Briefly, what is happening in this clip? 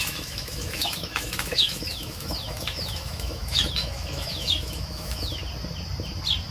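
Small birds chirping, short repeated chirps over a low steady hum.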